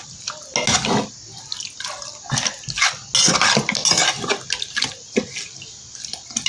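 Raw chicken pieces being mixed by hand with wet spice paste in a metal pot: irregular wet squelches and slaps, with knocks of the chicken and fingers against the pot.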